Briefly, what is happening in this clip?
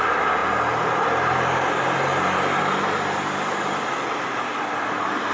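Steady jet noise from a Boeing KC-767 tanker's twin turbofan engines at taxi power as it rolls along the taxiway.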